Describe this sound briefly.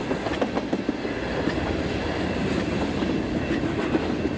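Freight train of tank cars and boxcars rolling past close by, a steady loud rumble with wheels clattering over the rail joints.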